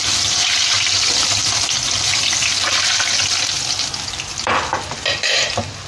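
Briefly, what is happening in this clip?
Hot cooking oil sizzling in a wok as pieces of fried chicken are lifted out with a utensil.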